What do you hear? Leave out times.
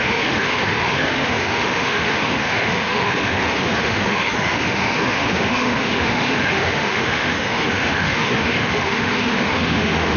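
Passenger coaches of an express train rushing past at speed: a loud, steady rolling noise of wheels on rails.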